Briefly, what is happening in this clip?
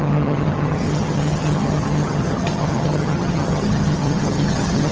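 Marinated chicken breast laid onto a buttered flat-top griddle and frying.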